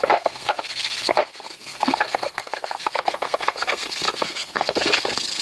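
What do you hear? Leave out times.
Cloth rag rubbing plastic renovator into a hard black plastic bumper end cap.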